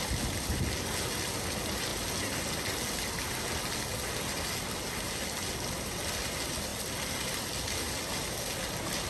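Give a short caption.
Fountain water falling and splashing steadily into the basin, a constant rushing hiss.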